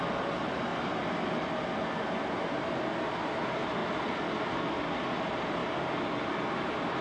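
1941 Axelson gearhead engine lathe running steadily, its headstock gears turning the chuck and a long steel bar, in a continuous even whir with a faint steady tone; the owner says it is really smoothing up after carriage gib adjustments.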